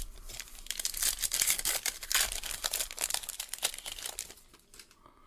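Foil wrapper of a 2021 Bowman baseball card pack crinkling and tearing as it is opened by hand, with a dense crackle that dies down about four and a half seconds in.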